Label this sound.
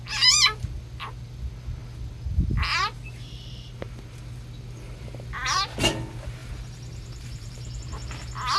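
animal call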